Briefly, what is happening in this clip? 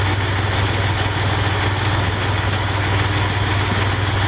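Fire truck engine idling steadily, a deep even hum under a wide, level noise.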